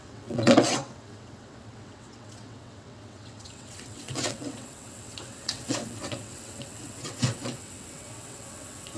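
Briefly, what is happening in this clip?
Cleaver chopping goat offal on a plastic cutting board.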